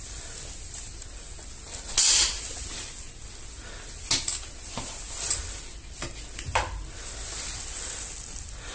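Folding bicycle pedal on an electric bike being folded by hand: one sharp snap about two and a half seconds in, then several lighter clicks as it is worked into place.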